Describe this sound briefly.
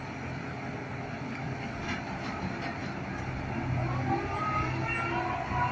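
Crawler crane's diesel engine running steadily during dynamic ground compaction.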